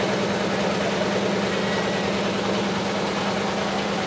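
An engine running steadily at one even low pitch.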